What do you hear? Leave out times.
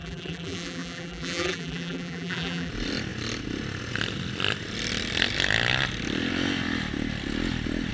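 A 125cc pit bike's single-cylinder four-stroke engine running on a forest trail, the revs rising and falling several times as the rider throttles on and off. Clattering and scraping from the bike over rough ground.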